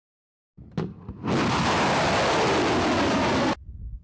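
A missile launching from a truck-mounted launcher: a sharp crack about a second in, then the rocket motor's loud, steady rushing roar for about two seconds, which cuts off suddenly near the end.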